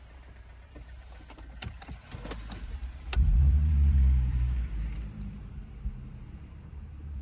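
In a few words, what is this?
car engine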